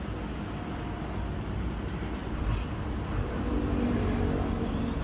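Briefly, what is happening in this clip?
Sany SY215C crawler excavator's diesel engine running under load with a deep, steady rumble as the machine works its boom and tracks to come down off a lowboy trailer.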